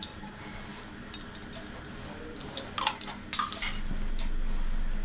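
Cookware handling while ghee is poured into a pan of hot oil: faint small ticks, then two sharp clinks about three seconds in, after which a low steady hum sets in.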